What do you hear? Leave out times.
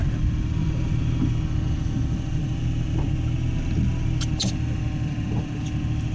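Boat engine running steadily with a low, even hum.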